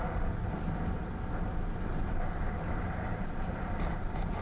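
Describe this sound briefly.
Aprilia SR 125 scooter riding along, its single-cylinder engine running steadily under heavy wind noise rumbling on the action camera's microphone.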